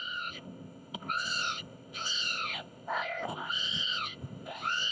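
Two-week-old kitten mewing about six times, high thin arched calls each under a second long, the one near the middle lower and rougher than the rest.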